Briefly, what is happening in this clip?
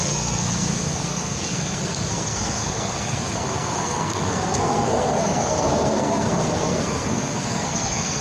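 Outdoor background noise.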